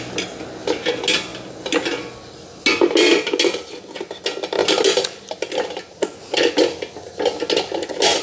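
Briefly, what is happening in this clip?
Hard plastic clattering and knocking as the rack insert is set and pressed into an air fryer basket: a long run of irregular clicks and knocks.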